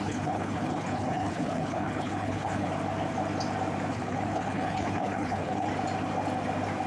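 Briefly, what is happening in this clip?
Aquarium water bubbling and trickling steadily, from air rising through the tank's air-driven sponge filter, with small pops scattered throughout.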